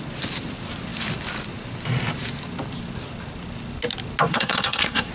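Rifle scope's adjustment turret turned by hand: a few scattered clicks, then a quick run of sharp metallic clicks a little past three and a half seconds in. The scope is being dialed to correct shots landing low and to the left.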